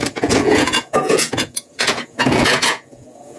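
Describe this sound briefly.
Plastic bowls and containers knocking and clattering as they are handled in a plastic dish basket: a long run of irregular clacks with short pauses.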